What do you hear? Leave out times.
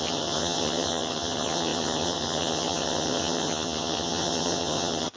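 Heavy storm rainwater rushing and splashing down concrete station stairs and onto flooded floors, a steady rushing.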